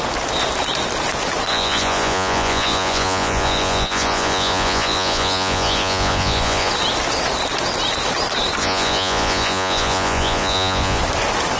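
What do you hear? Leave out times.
Steady rain falling.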